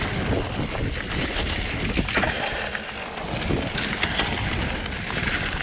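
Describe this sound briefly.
Wind buffeting the action camera's microphone as a mountain bike speeds downhill, with a steady low rumble of tyres on dirt and rock and frequent sharp knocks as the bike clatters over stones.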